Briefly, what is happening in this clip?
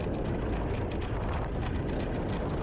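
Wind buffeting the microphone over open water: a loud, steady rumbling roar with no break.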